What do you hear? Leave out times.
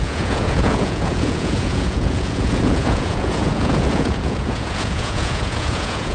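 Wind buffeting the microphone of a motorcycle riding at highway speed, with the engine and tyre noise underneath.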